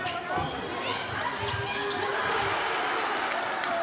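A basketball bouncing on a hardwood gym floor during play, with voices from the players and crowd in an echoing gym.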